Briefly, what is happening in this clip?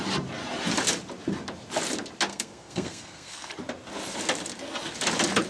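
Irregular knocks, scrapes and hollow clunks of an aluminum canoe and its paddle bumping against a wooden dock as the paddler settles in and pushes off.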